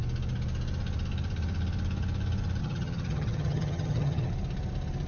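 1969 Dodge Dart's engine and exhaust running steadily while driving at low speed, heard from inside the cabin as a loud, low-pitched drone. A sound that one rider likens to an old Rumely tractor, which the owner says he has to fix.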